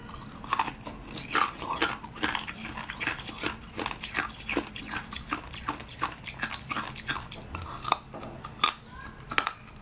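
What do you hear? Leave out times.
Close-up biting and crunching of a frozen ice block: sharp cracks and crunches in quick runs, with short pauses between bites.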